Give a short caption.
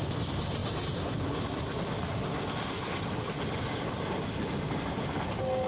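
Passenger rail car running at speed on the track, a steady loud noise of wheels on rails and rushing air.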